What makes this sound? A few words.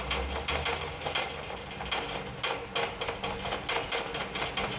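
dog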